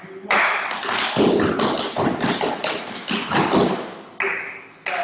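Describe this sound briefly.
Tap shoes striking wooden tap boards as several dancers tap in rapid, dense rhythms, in phrases broken by short pauses.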